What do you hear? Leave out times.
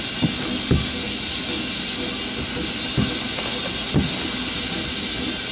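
Steady hiss of a steam radiator, with scattered light taps of Air Jordan 11 sneaker soles stepping and shifting on a wooden floor.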